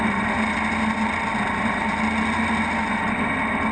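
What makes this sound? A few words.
race car engine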